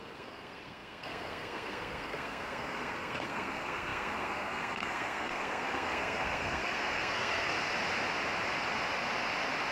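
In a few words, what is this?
surf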